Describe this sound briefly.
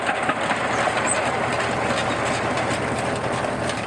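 Antique belt-driven rock crusher running off a tractor's flat belt and crushing stone, a steady rhythmic clatter over the tractor engine.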